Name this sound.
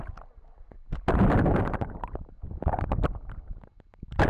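water splashing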